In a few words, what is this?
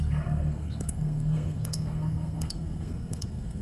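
water drops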